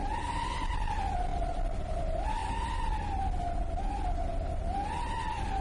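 A truck's 'wolf' exhaust whistle howling, heard from inside the cab: one unbroken wailing tone that swells up and sags back in pitch every couple of seconds, over the low, steady drone of the engine.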